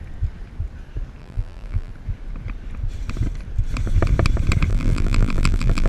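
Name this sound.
fishing reel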